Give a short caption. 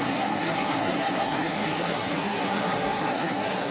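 A few crunching steps on the ice.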